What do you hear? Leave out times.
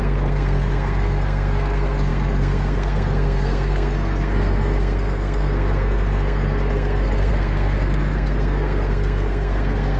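Universal U650 tractor's four-cylinder diesel engine running steadily under load, heard from inside the cab while the tractor drives across the field.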